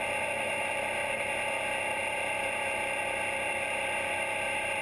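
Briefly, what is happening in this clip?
Suzuki DL650 V-Strom's V-twin engine running steadily at cruising speed, heard close up from a camera mounted on the engine guard.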